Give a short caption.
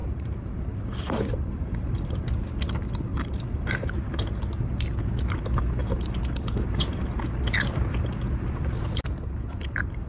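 Bubble gum being chewed with the mouth close to the microphone: soft, wet clicks and smacks at an irregular pace.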